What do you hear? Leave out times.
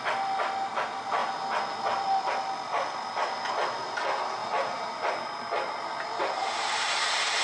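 Model steam locomotive's sound system chuffing as it runs slowly, the chuffs spacing out as it slows.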